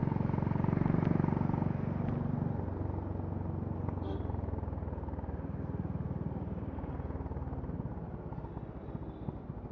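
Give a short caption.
Exhaust of a 2021 Honda CB350 RS's air-cooled single-cylinder engine, recorded close while riding in slow city traffic.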